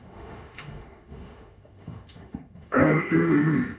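A man loudly clears his throat in two quick rasping parts near the end, after a few seconds of soft eating sounds as he mixes rice with his hand.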